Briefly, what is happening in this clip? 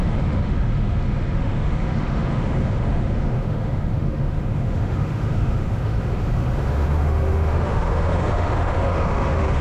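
Car driving slowly on a snow-covered street, heard from inside.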